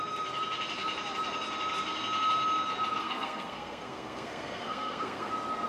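Roller-coaster mine train running along its track, with a steady high squealing tone over the rumble. The squeal starts just after the beginning, fades out a little past two and a half seconds in, and returns near the end.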